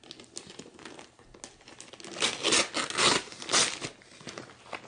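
Wrapping paper on a gift box crinkling and tearing as a small child pulls it off by hand: faint rustling at first, then several louder rips and crinkles from about halfway.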